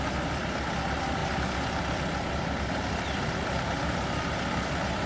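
A bus engine idling steadily.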